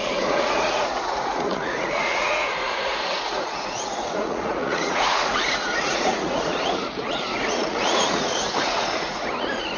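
Radio-controlled model car's motor whining, its pitch rising and falling again and again as it speeds up and slows, over a steady hiss.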